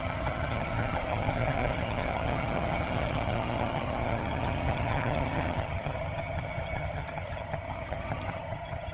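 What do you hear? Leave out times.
Motorcycle engine running under way on a gravel road, mixed with wind rumble on the on-board camera microphone.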